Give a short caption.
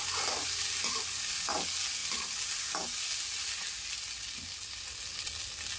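Corn kernels sizzling in hot oil in a metal kadhai while a metal spatula stirs them, scraping and clinking sharply against the pan.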